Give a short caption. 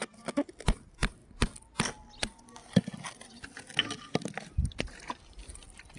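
A pointed digging tool jabbing into gravelly sand and striking pebbles.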